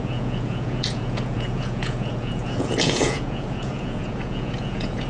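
Frogs calling outside, a faint high pulse about four times a second over a steady low room hum. There is a light click about half a second in and a short burst of eating noise about two and a half seconds in.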